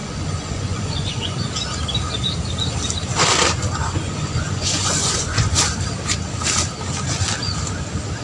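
Handling sounds of a fishing rod being recast: one loud swishing burst about three and a half seconds in, then a scatter of short rustles and clicks, with a few faint chirps before it.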